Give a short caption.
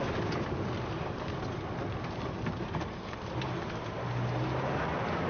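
Volkswagen Amarok pickup with a 2.0-litre engine driving over a bumpy dirt road, heard from inside the cab: a low engine hum over tyre and road noise, with scattered knocks and rattles from the potholes.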